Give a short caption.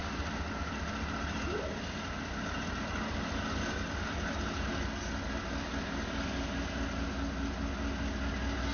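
Several diesel freight locomotives rolling slowly past. Their engines give a steady deep drone under the wheel and rail noise, with a faint high wheel squeal on the curve.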